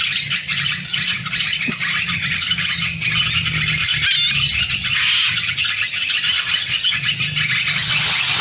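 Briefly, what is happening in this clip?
Kutilang emas lure call played from an mp3 recording: dense, continuous bird chirping.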